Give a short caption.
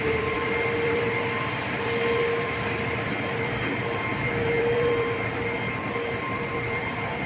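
Diamond wire of a CNC single-wire stone saw running over its pulley and cutting through a stone block under a water spray: a steady machine hiss with a held whine that swells and fades slightly.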